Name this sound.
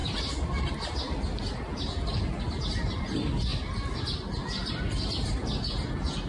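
bird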